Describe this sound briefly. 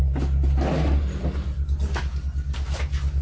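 A steady, pulsing low hum runs throughout.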